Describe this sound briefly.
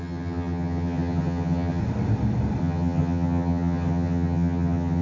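Truck's diesel engine and tyre noise heard from inside the cab at highway speed.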